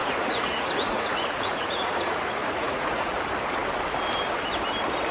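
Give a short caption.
Creek water running steadily over rocks.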